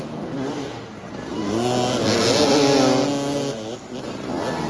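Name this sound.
motorcycle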